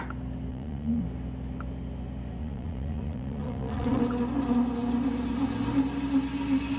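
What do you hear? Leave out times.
Metal lathe running while button cutters form an involute profile in a tool-steel gear-cutter blank on a mandrel.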